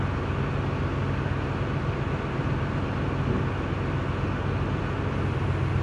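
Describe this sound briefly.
Steady low mechanical drone of a running machine, even throughout.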